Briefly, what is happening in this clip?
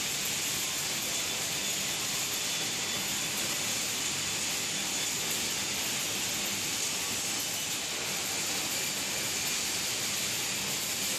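Dust extraction plant running, its extraction fan giving a loud, steady rushing noise with a faint low hum underneath.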